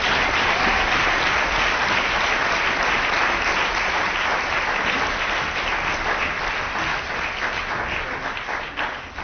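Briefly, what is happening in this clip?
Audience applauding: dense, steady clapping that eases slightly.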